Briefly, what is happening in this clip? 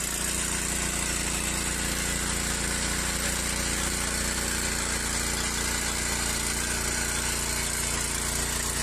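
Small single-cylinder petrol engine of a walk-behind rotary tiller running steadily under load as its tines churn garden soil.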